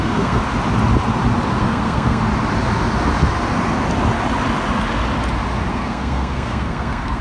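Steady road traffic noise with a car passing, and wind buffeting the microphone.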